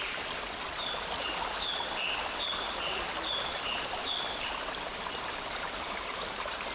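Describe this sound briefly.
Shallow stream running steadily over a rocky bed.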